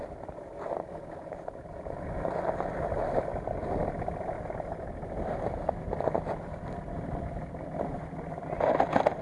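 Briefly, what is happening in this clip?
Nissan Patrol SUV's engine running at low revs as it creeps down a snowy bank, under a steady noisy rumble.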